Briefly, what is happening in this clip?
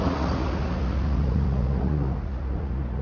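A motor vehicle engine running steadily.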